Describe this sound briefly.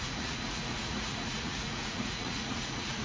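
Corn flakes production line machinery running steadily: a constant roar with a thin, steady high whine above it.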